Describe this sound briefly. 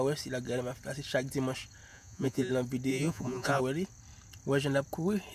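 Crickets chirring in a steady high band, under stretches of a voice talking that come and go.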